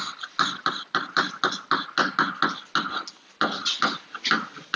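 Chalk tapping and scratching on a blackboard as letters are written: a quick, even run of short sharp taps, about four a second, with a brief pause just after three seconds.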